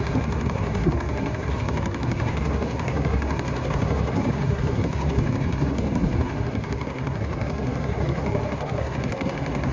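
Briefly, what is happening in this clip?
Tractor engine idling steadily.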